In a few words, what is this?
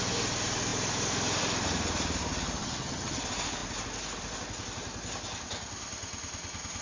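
bandsaw mill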